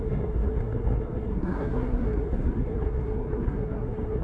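Suzuki Burgman scooter cruising at a steady speed: a steady engine hum under low wind rumble on the microphone.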